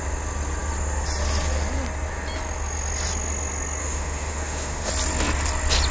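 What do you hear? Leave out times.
Insects chirring outdoors in a steady high-pitched trill over a low steady rumble.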